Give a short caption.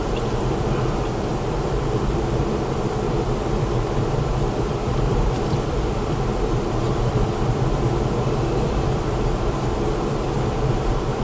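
Road and tyre noise of a Tesla electric car heard inside the cabin, cruising steadily.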